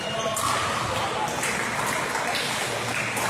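Pickleball paddles hitting a hard plastic ball during a doubles rally: a few sharp, separate pops that echo in a large sports hall, over a steady background of indistinct voices from the courts.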